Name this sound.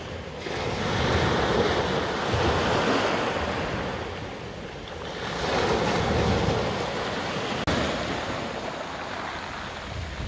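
ocean waves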